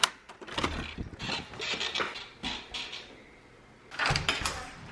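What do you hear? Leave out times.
Handheld camera being carried through a house: handling noise and footsteps with scattered knocks and thuds.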